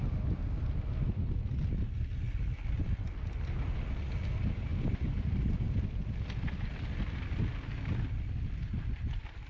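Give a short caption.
Wind buffeting the microphone of a camera riding down a dirt trail on a mountain bike, a heavy low rumble with scattered clicks and rattles from the bike and tyres on the rough ground.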